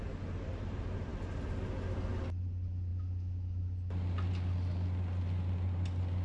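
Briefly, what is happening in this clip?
Steady low hum of a train locomotive's engine at a station.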